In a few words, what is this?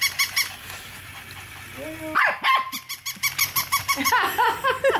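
dog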